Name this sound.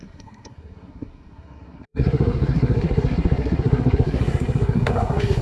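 scooter engine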